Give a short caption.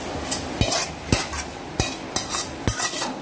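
A metal spoon scraping thick mutton masala out of a tilted metal kadai onto a pot of rice.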